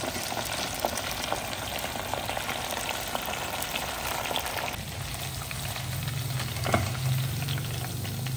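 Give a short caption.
Hot oil sizzling steadily as battered pork pieces deep-fry, with scattered sharp clinks of a wire spider strainer against the metal pot.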